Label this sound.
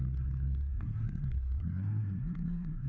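UTV engine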